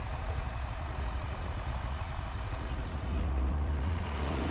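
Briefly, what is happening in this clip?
Diesel farm tractor engine running steadily, its pitch and note changing a few times.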